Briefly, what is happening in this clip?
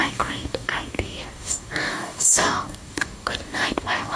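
A woman whispering close into a microphone: soft, breathy words with short clicks in between.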